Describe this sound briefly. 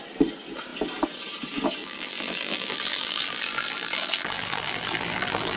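Water pouring from an inlet pipe into a plastic water tank as it fills, the stream splashing onto the water's surface.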